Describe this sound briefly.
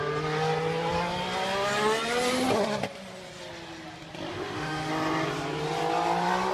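Formula 1 cars running past on the circuit, their engine notes climbing in pitch through repeated gear changes.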